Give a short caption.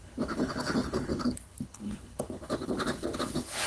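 A coin scraping the scratch-off coating from a lottery ticket: faint runs of quick rasping strokes.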